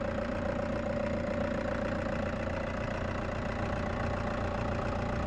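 Toyota Hiace Commuter's 2.5-litre 2KD four-cylinder diesel engine idling steadily.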